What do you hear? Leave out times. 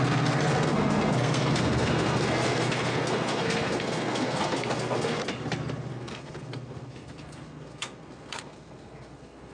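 A train passing.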